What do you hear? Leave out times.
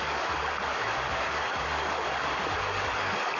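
Steady rush of a rocky mountain stream.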